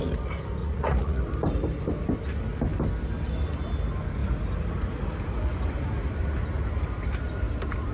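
Steady low rumble of vehicles, with a handful of short knocks and clicks about a half to two and a half seconds in.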